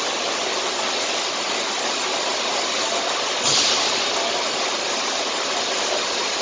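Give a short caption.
Steady hissing rush of an automatic beam-cutting machine's torch cutting through a steel I-beam.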